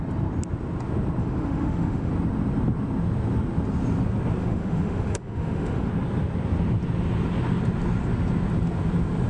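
Steady road and engine rumble heard from inside a moving car at highway speed, with a single sharp click about halfway through.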